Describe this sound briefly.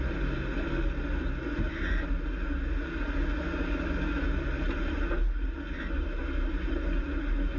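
A 4x4's engine running as the vehicle drives up a rough, rocky dirt track, heard as a loud, steady low rumble.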